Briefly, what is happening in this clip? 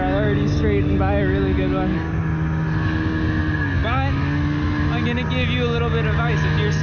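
A 2005 snowmobile's engine running under way.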